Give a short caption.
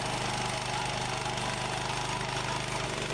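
Janick 1500 wire trencher's engine running steadily under load, its bladed trenching head cutting a 5.5-inch-deep wire trench through hard-packed dirt.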